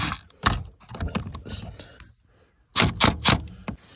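Milwaukee Fuel brushless cordless driver tightening the hose clamp on a rubber pipe coupling: a brief high motor whir at the start, then scattered clicks and a few loud knocks about three seconds in.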